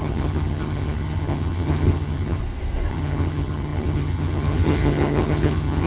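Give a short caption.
Local electric train heard from inside the car: steady rumble with irregular clicks of the wheels over rail joints.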